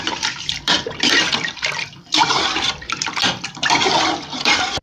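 A spatula stirring chunks of raw beef in spiced water in a pressure cooker, the liquid sloshing with each stroke, to mix the ingredients for beef yakhni stock. The stirring comes in irregular strokes and stops abruptly about four and a half seconds in.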